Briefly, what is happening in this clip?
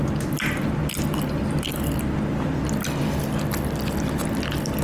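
Close-up mukbang eating sounds: chewing and lip smacking on soft stewed beef oxtail and skin with rice, with many scattered sharp clicks and taps. A steady low hum sits underneath.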